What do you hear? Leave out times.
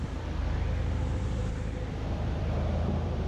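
Machinery running with a steady low hum under an even, constant noise.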